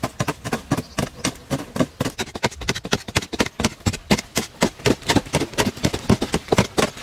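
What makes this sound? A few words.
digging tool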